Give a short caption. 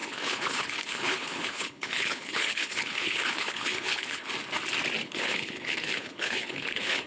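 A plastic bag crinkling and rustling continuously while crunchy food inside it is squeezed and crushed by hand.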